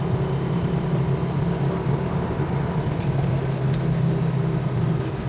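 Motor vehicle's engine running steadily as it drives along, a constant low hum with a few light rattles around the middle.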